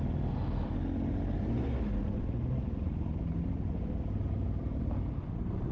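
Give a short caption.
Triumph Tiger Explorer 1200's three-cylinder engine running as the motorcycle is ridden, under steady heavy wind noise, with the engine note rising and falling a few times.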